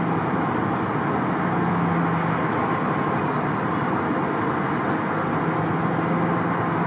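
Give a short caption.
Steady distant engine rumble of an airport heard from afar, with aircraft taxiing. A faint low drone swells and fades several times.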